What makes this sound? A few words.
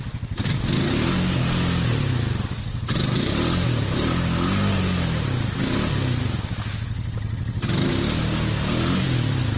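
ATV engine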